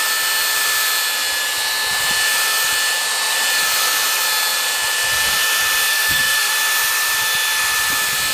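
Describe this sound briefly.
Handheld electric sander running continuously with a steady motor whine and a rasping hiss as it sands a wooden window sash patched with epoxy.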